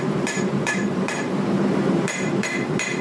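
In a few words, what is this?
hammer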